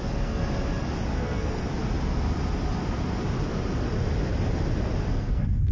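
Steady rushing of a whitewater mountain river, with wind rumbling on the microphone. The rush drops away about five and a half seconds in.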